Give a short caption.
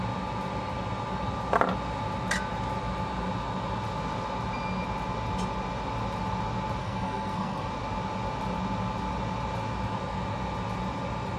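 Steady machine hum with a constant high whine, unbroken throughout, with a few light clicks.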